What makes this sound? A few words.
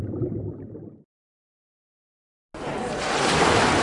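ocean waves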